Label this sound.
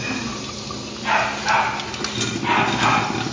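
coffee maker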